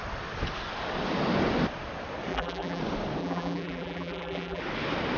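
Small surf breaking and washing up the sand, with wind buffeting the microphone. The wash swells up, cuts off abruptly about one and a half seconds in, and then goes on steadily.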